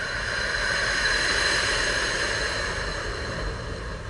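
A person breathing out slowly through parted lips during a deep-breathing exercise: a soft, breathy rush that swells over about two seconds and then fades.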